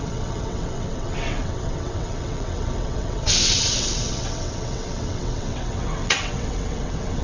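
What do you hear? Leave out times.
Stainless-steel toilet in an M7 commuter railcar's restroom flushing, with several hissing spurts of water rinsing the bowl.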